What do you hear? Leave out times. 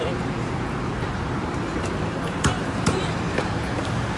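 Shop ambience: a steady low hum with indistinct voices in the background and scattered sharp clicks and knocks.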